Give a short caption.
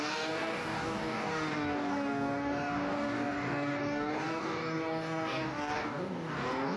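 Stunt-show engines of a drift car and stunt motorcycles revving up and down over and over, with tyres squealing and skidding as the car spins in tyre smoke.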